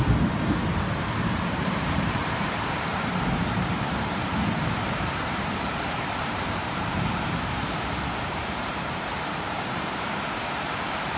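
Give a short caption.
Heavy tropical downpour: a dense, steady hiss of pounding rain.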